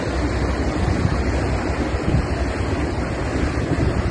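Floodwater rushing across a road: a loud, steady rush with no let-up.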